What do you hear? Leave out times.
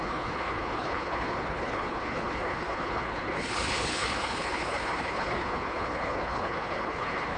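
DD16 diesel-hydraulic locomotive running.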